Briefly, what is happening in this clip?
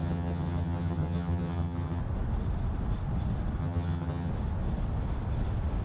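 A car driving at speed, its engine and tyres making a steady low rumble of road noise.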